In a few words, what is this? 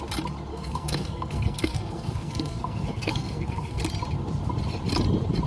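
ramrod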